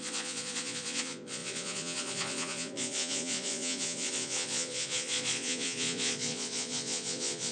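Hand sanding of a rusty metal hinge plate with a sanding block: quick, even back-and-forth strokes, about four a second, with two short breaks near the start, to scrub the rust off.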